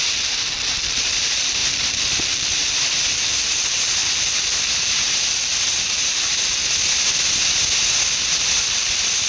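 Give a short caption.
Loud, steady rush of wind over the microphone of a camera mounted on a moving motorcycle, a hiss that stays even throughout.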